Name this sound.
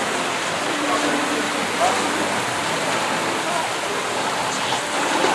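pool fountain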